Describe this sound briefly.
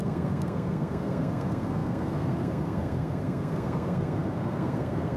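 Steady cabin noise of a Boeing 777-200ER airliner in flight: a constant low rush of airflow and engine noise.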